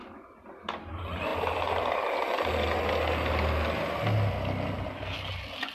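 A couple of light knocks, then a plastic toy vehicle rolling across a ceramic tile floor: a whirring rumble of wheels that builds for about five seconds and then fades.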